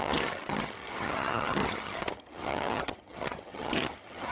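Aerial fireworks shells bursting overhead: several sharp bangs spread over the few seconds, with rushing, crackling noise swelling between them.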